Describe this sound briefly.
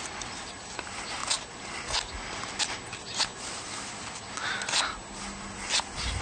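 Knife blade shaving bark off a small block of oak branch: a series of about seven short, sharp scrapes at irregular intervals.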